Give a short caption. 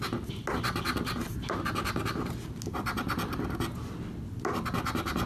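Plastic poker chip scratching the coating off a paper lottery scratch-off ticket in rapid back-and-forth strokes. It comes in several runs with short pauses between them, with a few sharp clicks along the way.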